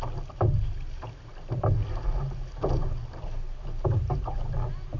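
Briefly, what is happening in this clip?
Water rushing and splashing against an outrigger canoe's hull as the crew paddles, with irregular splashes over a heavy, uneven low rumble of water and wind against the camera.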